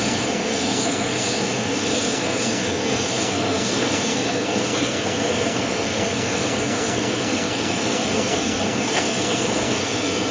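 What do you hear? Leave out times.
Airbrush spraying heavily thinned paint at raised air pressure and flow.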